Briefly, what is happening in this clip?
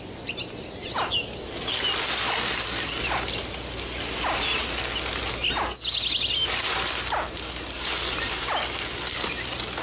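Swamp wildlife sounds: a steady high insect drone.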